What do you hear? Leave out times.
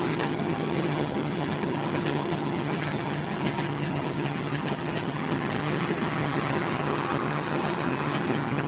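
Alstom Citadis Dualis electric tram-train passing close by as a coupled pair of units: a steady rolling rumble of steel wheels on rail, with scattered sharp clicks from the wheels.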